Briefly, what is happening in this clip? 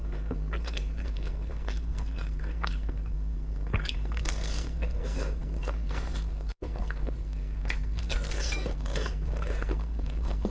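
Close-miked biting, crunching and chewing of pan-fried dumplings with a crisp lacy skirt, a steady run of small crackles and crunches from the fried crust. A steady low hum sits underneath.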